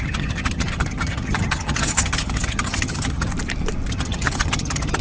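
Close-miked eating sounds: chewing a mouthful of rice and dal eaten by hand, a rapid run of small wet clicks and smacks.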